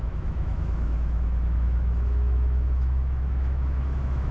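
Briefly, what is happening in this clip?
City bus heard from inside the cabin: a deep, steady rumble with a whine that rises and falls as the bus speeds up and slows.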